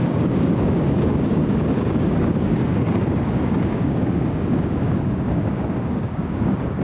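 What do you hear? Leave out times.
Steady rush of wind and road noise from a car driving along at speed, with wind buffeting the microphone.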